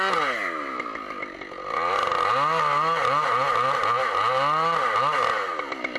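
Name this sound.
chainsaw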